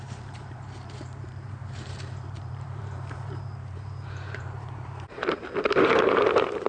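Ponies jostling at a treat bucket. About five seconds in comes a loud burst of rustling and knocking, lasting under two seconds, as the bucket is knocked out of hand and the treats spill, over a faint low hum.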